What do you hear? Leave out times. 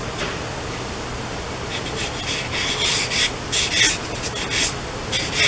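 Paintbrush making short, quick strokes on watercolour paper.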